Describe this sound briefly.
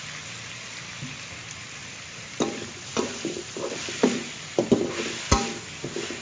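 Greens and meat sizzling in a hot metal wok while a metal spatula scrapes and clanks against the pan as it tosses them.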